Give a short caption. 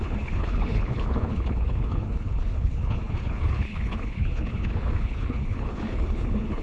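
Mountain bike riding fast down a dirt-and-rock singletrack, heard as steady wind noise on a GoPro microphone along with the rumble and clatter of the tyres and bike over rough ground.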